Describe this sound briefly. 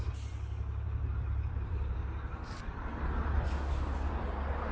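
Strong wind buffeting the microphone in a low, gusting rumble, over the steady noise of street traffic.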